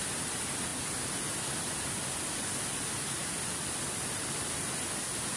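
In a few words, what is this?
waterfall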